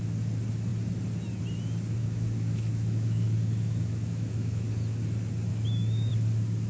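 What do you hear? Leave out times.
Steady low rumble of wind and sea picked up by an outdoor cliff-top microphone, with a few faint, short high chirps scattered through it.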